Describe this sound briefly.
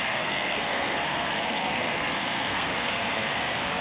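Harrier jump jet's Rolls-Royce Pegasus turbofan running at high power through a vertical takeoff and hover: a loud, steady jet rush with a whine that slowly drifts down and up in pitch.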